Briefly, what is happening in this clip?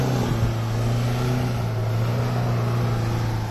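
An SUV engine labouring up a sand dune, with wind buffeting the microphone.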